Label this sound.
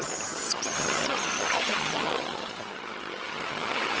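ocean waves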